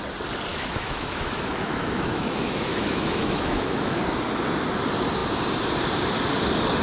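Ocean surf breaking on a beach: a continuous wash of waves that grows steadily louder, with wind buffeting the microphone.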